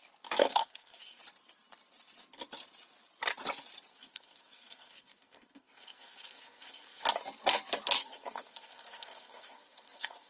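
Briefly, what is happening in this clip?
Tap water running into a stainless steel kitchen sink while glass jars are washed by hand, with sharp clinks and knocks of glass against glass and the sink.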